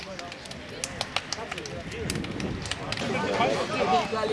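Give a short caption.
Voices of players and people around a football pitch, with scattered sharp clicks, growing louder.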